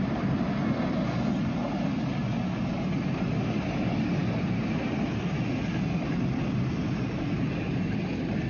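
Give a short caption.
Passenger train double-headed by two diesel locomotives running through at speed.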